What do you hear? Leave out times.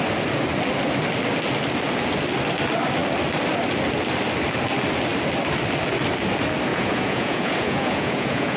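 Steady hiss of heavy rain pouring down, mixed with the rush of a flooding river.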